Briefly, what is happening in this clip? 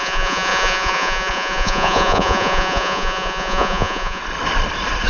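Sea water washing and gurgling, with wind buffeting the microphone and a few short sharp clicks.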